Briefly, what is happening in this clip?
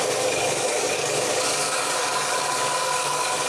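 Bench belt sander running, with a short piece of wooden dowel held end-on against the belt to flatten its face.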